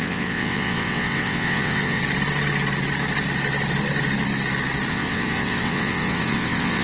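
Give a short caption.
1977 Evinrude 9.9 hp two-cylinder two-stroke outboard motor running in a barrel of water.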